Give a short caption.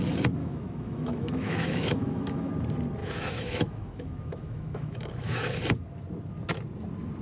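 A fillet knife cutting and scraping through a grouper's collar in short, uneven strokes.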